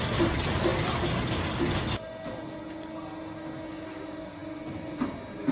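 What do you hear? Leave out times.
Stator coil inserting machine running, a loud steady mechanical rumble and rattle as it pushes the wound copper coils into a fan stator core.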